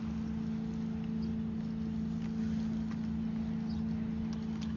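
A steady, unchanging engine hum with a low rumble beneath it.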